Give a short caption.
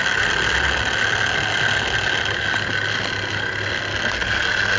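Fleischmann HO-scale model electric train running on its track.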